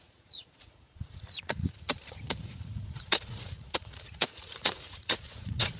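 Short-handled metal hoe chopping and scraping into dry, leaf-littered soil: a run of sharp strikes at about two a second, starting about one and a half seconds in.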